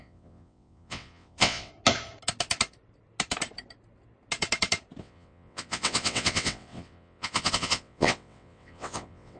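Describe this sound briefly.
Steel hammer blows and metal clinks at the bearing end of a Chrysler 8 3/4 drive axle shaft as the old bearing is worked off: irregular sharp strikes.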